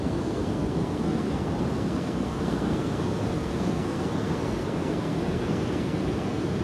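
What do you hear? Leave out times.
Ocean surf breaking and washing up a sand beach.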